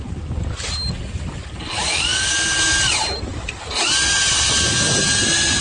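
Electric fishing reel's motor winding in line in two runs, a steady whine that rises in pitch as it starts and drops as it stops. The first run starts about one and a half seconds in and lasts just over a second. The second starts about three and a half seconds in and runs longer.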